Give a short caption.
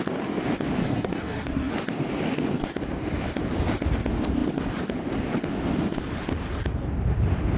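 Fireworks going off: a dense, continuous rattle of bangs and crackles.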